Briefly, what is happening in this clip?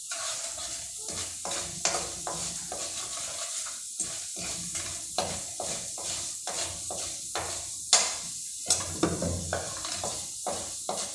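Annatto seeds frying in oil in a stainless steel frying pan with a steady sizzle, while a spatula stirs and repeatedly scrapes and taps the pan. This is the seeds steeping in hot oil to make annatto oil.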